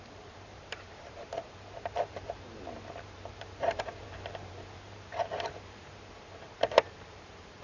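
Irregular short clicks and ticks from the camera being handled, the loudest pair about six and a half seconds in, over a faint low hum.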